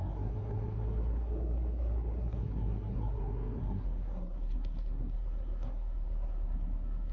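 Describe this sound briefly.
Bobcat T650 compact track loader's diesel engine running as the machine travels, heard from inside the cab.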